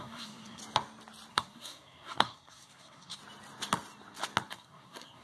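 A basketball bouncing on wet asphalt: a string of sharp, irregularly spaced knocks, the strongest roughly a second apart, with lighter ticks in between.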